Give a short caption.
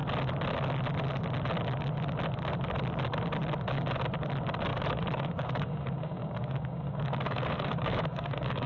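Downhill mountain bike ridden fast over a rough dirt trail: a loud, steady rush of wind on the microphone with constant rattle and rumble from the bike.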